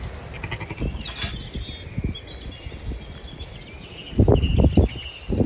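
Strong storm wind gusting and buffeting the microphone in hard bursts from about two-thirds of the way in, with small birds chirping through it. Before the gusts it is quieter, with a faint sheep bleat from the pen.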